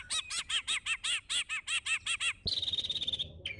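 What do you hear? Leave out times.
Songbird calls in harsh, rapid-fire 'tembakan kasar' phrases: fast chattering trills and repeated shrill notes in loud bursts that break off sharply, with a few brief silent gaps between them.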